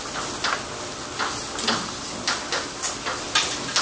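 Chalk tapping on a blackboard while writing: faint, irregular clicks, about a dozen in a few seconds.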